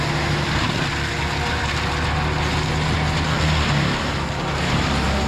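Engine of heavy equipment running steadily: a low, even engine hum with mechanical noise over it.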